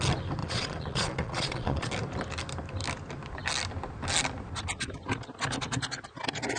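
A hand ratchet clicking in repeated strokes, with a fast run of clicks near the end, as the screws of a door lock's mounting plate are tightened in stages.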